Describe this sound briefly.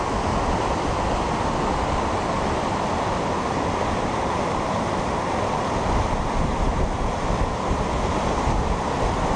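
Whitewater of a river rapid pouring over rock ledges.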